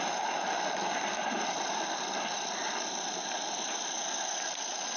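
A passenger train running away into the distance, its wheel and coach noise fading slowly and steadily, with a few faint clicks.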